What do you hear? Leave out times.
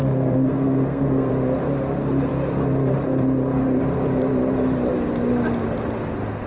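Off-road 4x4's engine working hard as it pulls out of a muddy water splash.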